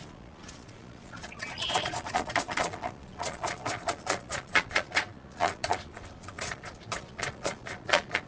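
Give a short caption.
Metal fish scaler scraping the scales off a small bluegill clamped to a cleaning board.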